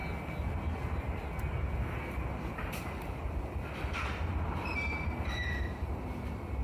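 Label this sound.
horse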